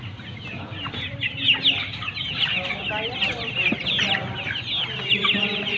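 A flock of young heritage chickens peeping without pause, a dense overlapping chorus of short, high, falling chirps with the odd lower call among them.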